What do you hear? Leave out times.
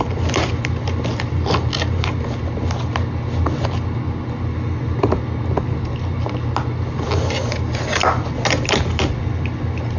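A dog chewing a large rawhide bone, its teeth making irregular crackling and crunching clicks as it works the frayed, softened end.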